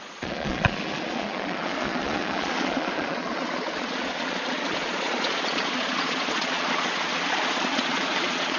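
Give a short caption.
Shallow mountain stream running over rocks, a steady rushing babble.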